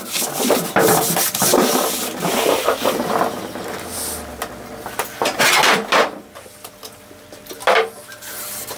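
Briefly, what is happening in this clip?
A cloth rag rubbing over the rough bare cast-iron bed of a Hercus 9-inch lathe in irregular scraping strokes, with several sharp knocks and clinks as things are handled on the bed.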